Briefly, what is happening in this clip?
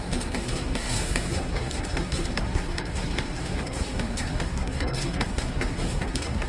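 Light, irregular clicks and rustles from hands sorting and pulling embroidery floss tight on a card thread organizer.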